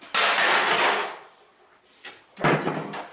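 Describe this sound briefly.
A computer being smashed apart.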